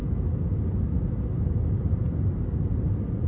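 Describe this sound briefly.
Airbus A321 cabin noise: the engines and airflow heard from inside the cabin as a steady low rumble, with a faint thin whine above it.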